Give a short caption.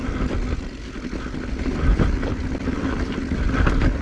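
2021 Giant Trance X 29 3 full-suspension mountain bike descending a rough dirt trail.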